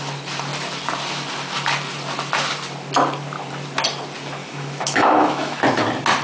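Blood pressure cuff and its case being handled and put away: scattered light clicks and rustles, with a louder rustle about four and a half seconds in, over a faint steady low hum.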